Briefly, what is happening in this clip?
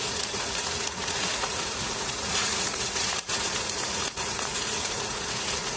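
Small whole fish sizzling in their own fat and juices on aluminium foil in a hot pan: a steady frying hiss with scattered crackles and pops.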